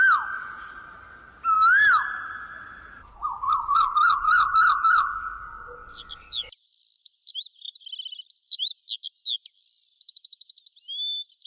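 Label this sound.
rooster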